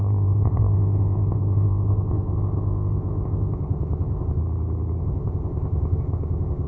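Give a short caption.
Ford Mustang Dark Horse's 5.0 L Coyote V8 idling through KOOKS headers, a full 3-inch exhaust and an AWE SwitchPath exhaust, a steady, deep note.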